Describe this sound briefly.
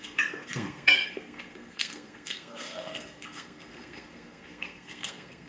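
Close-up eating sounds from boiled chicken: wet chewing and mouth smacks, with scattered clicks of a metal fork on a ceramic plate.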